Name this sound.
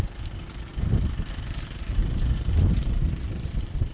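wind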